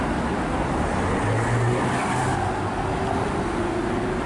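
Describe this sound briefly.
Steady road traffic: cars and other motor vehicles running past, with engine hum and tyre noise.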